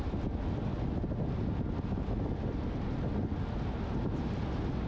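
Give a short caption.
Steady wind buffeting the GoPro's microphone while the car drives along a sealed road, over a low, steady rumble of tyres and engine.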